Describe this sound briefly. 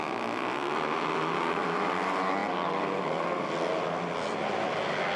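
Several 250cc micro sprint car engines running together, their pitch wavering up and down as they rev and ease off.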